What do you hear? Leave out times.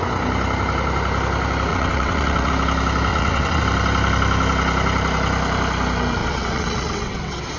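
John Deere utility tractor's diesel engine running.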